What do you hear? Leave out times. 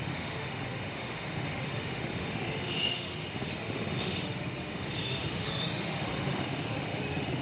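Motor scooter engine and traffic noise while riding slowly through congested traffic, with a few short horn toots now and then.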